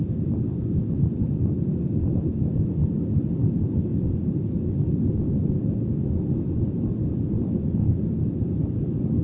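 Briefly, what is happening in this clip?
Airbus A320 cabin noise during the climb, heard from inside the cabin: a steady low rumble of the engines and rushing air with no change in level.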